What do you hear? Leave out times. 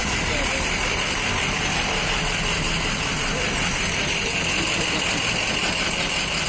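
People talking in the background over the steady sound of an idling vehicle engine, with voices rising more clearly at two points.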